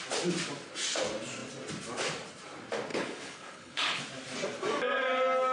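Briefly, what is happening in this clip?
Sumo practice bout: slaps, thuds and scuffing of wrestlers grappling on the clay ring, in short noisy bursts.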